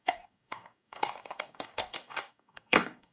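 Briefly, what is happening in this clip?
Hard plastic toy fruit pieces rattling in a plastic cup and clattering into the plastic jar of a toy blender, in several short bursts of clicks and knocks with pauses between them.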